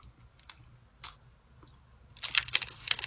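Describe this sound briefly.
A person chewing a crunchy muesli bar with nuts and chocolate.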